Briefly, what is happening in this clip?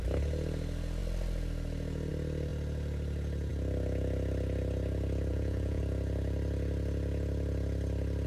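2023 Toyota GR Corolla's turbocharged 1.6-litre three-cylinder engine cold-starting through its triple-outlet exhaust.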